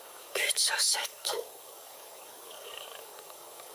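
A brief whispered remark about half a second to one and a half seconds in, then only faint steady background hiss.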